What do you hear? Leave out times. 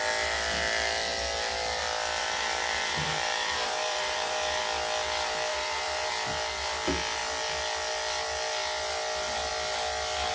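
Corded electric dog clippers with a #10 blade running as they shave a dog's coat: a steady, even motor hum.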